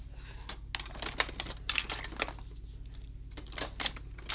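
Irregular rustling, scraping and clicking of handling noise as toy horses are moved about over carpet, with no steady tone.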